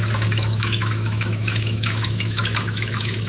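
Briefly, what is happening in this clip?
Water sheeting down the glass panel of a water-wall fountain and splashing and trickling into a pebble-filled basin, with a steady low hum underneath.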